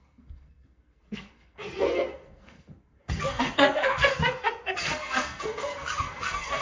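People laughing: a short burst of giggling about one and a half seconds in, then continuous hearty laughter in rapid pulses from about three seconds in.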